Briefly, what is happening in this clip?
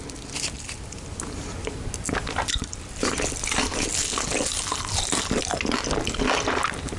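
A person chewing mouthfuls of food close to the microphone, in ASMR style: a dense run of wet, crunchy mouth clicks.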